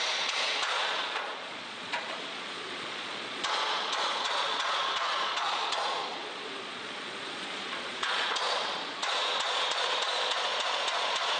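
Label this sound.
hammering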